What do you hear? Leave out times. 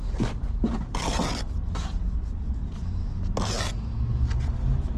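Steel brick trowel scraping mortar, with repeated short scrapes as mortar is cut from the board and spread onto bricks, over a steady low rumble.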